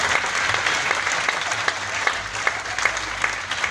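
Audience applauding, with a steady beat of louder claps about two to three times a second standing out from the mass of clapping, which dies down toward the end.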